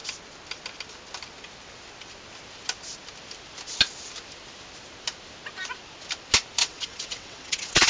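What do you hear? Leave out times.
Window blind slats clicking and clattering as they are handled and wiped with a rag.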